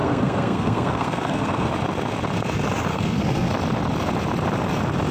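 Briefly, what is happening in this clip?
Steady rush of wind on the microphone of a phone carried on a moving motorcycle, with road and engine noise beneath.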